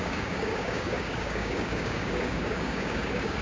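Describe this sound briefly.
Steady rush of a small river's running water, with a low rumble underneath.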